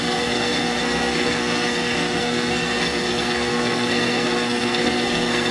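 Ninja CREAMi ice cream maker running its Ice Cream program: the motor spins the blade down through the frozen pint with a steady, even whirring hum. The cycle is nearly finished.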